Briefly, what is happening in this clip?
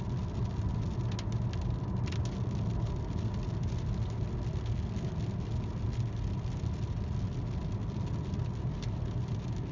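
Steady road noise inside a moving car: a low rumble from the engine and tyres on a wet road, with a faint steady high tone over it.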